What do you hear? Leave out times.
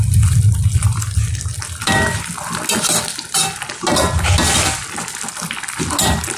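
Metal spatula scraping and clinking against a metal wok in irregular strokes as baby bok choy in oyster sauce is stirred, over a steady sizzle from the pan.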